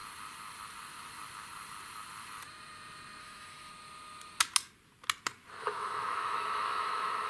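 Keys of a Sony M-450 microcassette recorder clicking as they are pressed, a few sharp clicks about halfway through, between stretches of faint tape hiss. About a second after the last click the tape starts playing, and a steadier, louder hiss comes in.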